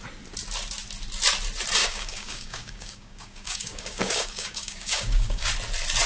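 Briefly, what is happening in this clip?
Upper Deck Ice hockey card packs being torn open and their wrappers crinkled, a continuous run of crisp crackles and rips, with cards handled between.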